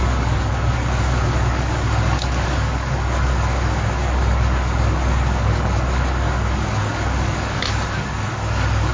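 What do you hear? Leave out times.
Steady low hum and rumble of background noise, with a few faint clicks scattered through it.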